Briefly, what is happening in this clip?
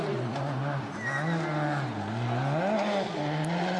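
Hatchback rally cars running flat out on a hill climb. First one engine holds a high, steady pitch after an upshift.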